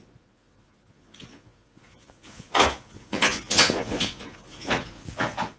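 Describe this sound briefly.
Wooden toy trains clacking and knocking against each other and the wooden track as a child pushes and handles them.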